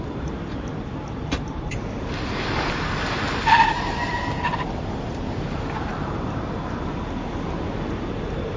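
A steady low rumble, like a vehicle running, with a short, loud squeal about three and a half seconds in.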